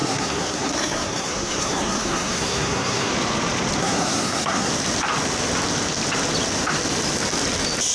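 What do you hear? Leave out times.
Steady outdoor background noise of a marina, an even hiss with no clear single source.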